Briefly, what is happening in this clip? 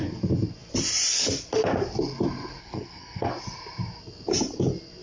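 Handling noises from a floor air pump and its hose: scattered clicks and knocks.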